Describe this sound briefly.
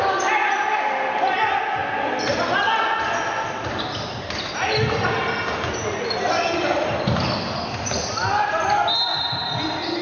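Handball game sounds echoing in a large sports hall: the ball bouncing on the wooden court, with players and spectators shouting throughout.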